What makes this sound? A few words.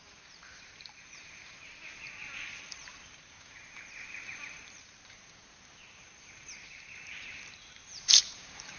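animal calls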